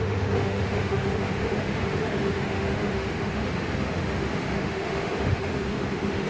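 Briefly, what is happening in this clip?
Steady low machine hum with an even hiss, holding level throughout.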